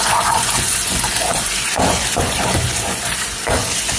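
Eggs with onion and tomato sizzling in a frying pan over high heat while a wooden spatula stirs and scrapes them, knocking sharply against the pan a few times, loudest about two seconds in.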